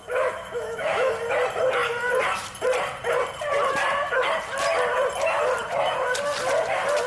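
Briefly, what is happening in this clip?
A pack of beagles baying on a rabbit's trail.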